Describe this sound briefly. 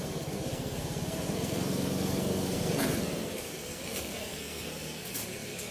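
Motorbike engine running steadily while riding along the road, heard from the rider's seat with road and wind noise.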